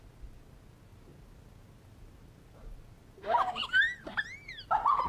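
Steady low room and handling noise for about four seconds, then a burst of high voice sounds sliding up and down in pitch.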